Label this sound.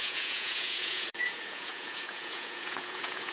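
rain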